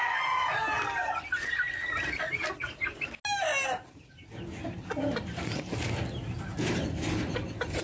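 Chickens clucking and squawking. About three seconds in, a rooster's crow trails off in a falling note, followed by low clucking.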